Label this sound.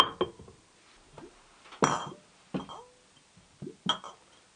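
pouring water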